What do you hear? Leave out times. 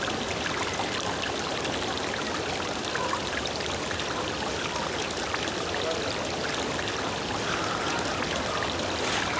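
Steady trickle and splash of running water, like a courtyard fountain.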